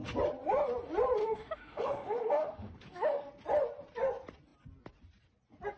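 A small fluffy dog barking and yipping in a rapid run of high, pitched yips, about two a second, with a short break near the end before it starts again.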